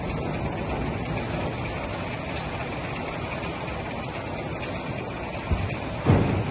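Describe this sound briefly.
Automatic inline oil-filling line running, with steady mechanical noise from the conveyor and machine, broken by a few short clunks.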